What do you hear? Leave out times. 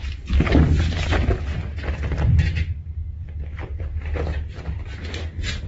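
Curtain fabric rustling and scratching as a baby squirrel climbs it, its claws catching in the cloth.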